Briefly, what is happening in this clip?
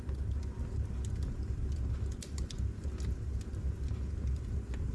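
Wood logs burning in a fireplace.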